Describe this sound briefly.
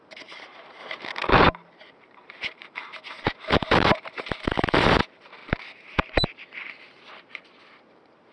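Close handling noise on a Runcam 2 action camera.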